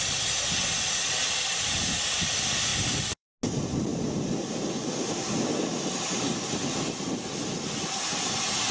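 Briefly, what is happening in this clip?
Steam locomotive LSWR M7 tank engine No. 30053 hissing: a loud, steady hiss of escaping steam.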